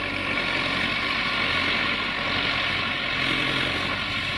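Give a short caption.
Belarus MTZ 892.2 tractor's four-cylinder diesel engine running steadily under plowing load.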